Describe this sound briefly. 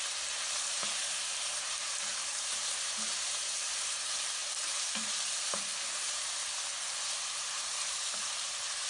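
Chicken pieces frying in oil in a pan: a steady sizzle with faint spatula taps as they are stirred.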